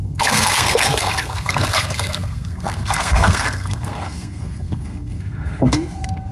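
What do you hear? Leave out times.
Several short bursts of water splashing as a hooked smallmouth bass thrashes at the surface beside the boat.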